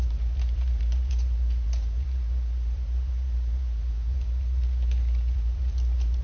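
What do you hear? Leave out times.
Computer keyboard typing: faint, scattered keystrokes over a steady low hum.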